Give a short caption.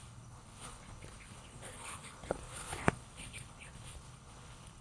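Steady high insect chorus, like crickets, with a few sharp clicks.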